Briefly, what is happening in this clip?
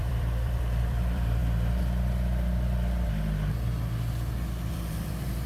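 Komatsu D31P crawler bulldozer's diesel engine running steadily while it works soil, its pitch shifting a couple of times.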